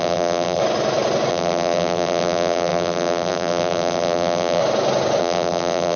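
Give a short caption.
Steady mechanical drone, like a motor running, holding at an even level with a constant hum in the mid range.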